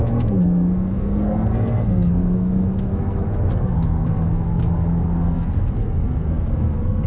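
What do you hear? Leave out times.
BMW Z4 35i's N54 twin-turbo straight-six heard from inside the cabin on the road.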